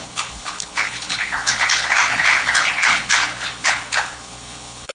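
Small audience applauding: scattered hand claps that quickly build to a fuller patter, then thin out and cut off suddenly near the end.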